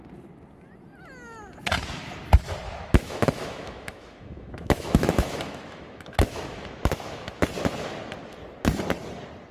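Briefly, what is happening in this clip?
Fireworks display: aerial shells bursting overhead in rapid, irregular bangs, many close together.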